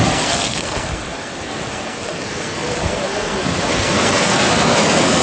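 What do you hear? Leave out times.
Sea surf breaking and washing up a sandy beach against shore rocks.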